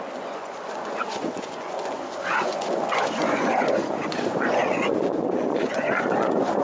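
A Siberian husky and a puppy play-fighting, with dog vocalizations: a string of short calls starting about two seconds in and getting louder toward the end.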